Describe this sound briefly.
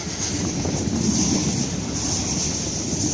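Sydney Trains Waratah electric multiple-unit train passing through the station without stopping.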